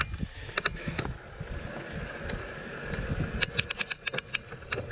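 Mountain bike rolling along a dirt and grass hill track: a steady low rumble of tyres and wind on the microphone, with sharp clicks and rattles from the bike, coming in a quick run about three and a half seconds in.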